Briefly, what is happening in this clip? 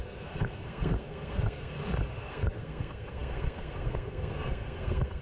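Heavy wind buffeting the microphone at a gallop.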